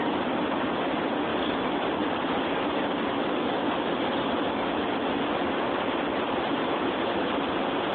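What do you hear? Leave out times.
Steady, even hiss of outdoor background noise, with no shots, impacts or other distinct events.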